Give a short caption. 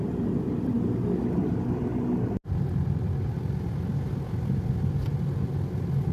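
Steady low rumble of a car on the move, engine and tyre noise heard from inside the cabin.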